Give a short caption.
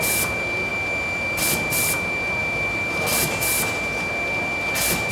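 Manjū production-line machinery running: a steady high whine over a machine hum.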